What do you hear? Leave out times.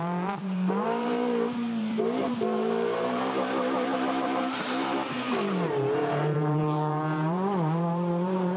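Kia Picanto rally car driven hard on a tarmac stage.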